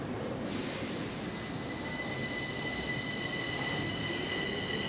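Metro train in the station: a low rumble, a hiss about half a second in, then a steady high-pitched wheel squeal in several tones from about a second in.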